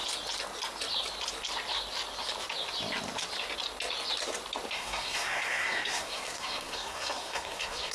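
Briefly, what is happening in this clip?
Chocolate Labrador puppies nursing and scrambling over their mother, making many small clicks and scuffles.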